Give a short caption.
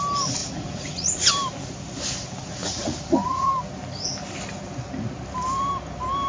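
Animal calls.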